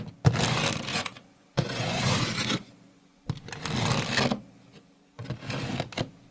Sound effects > Human sounds and actions
Clawing or scratching at wood wall. Used for a monster trying to get through a wall.
casket, Clawing, monster, scratching, wood